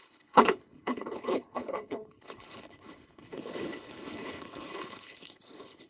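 Crinkling of a thin plastic snack packet being torn open and emptied, with crunchy namkeen (sev) rustling out onto a steel plate. A sharp click about half a second in is the loudest sound, followed by short crackles and then steady rustling.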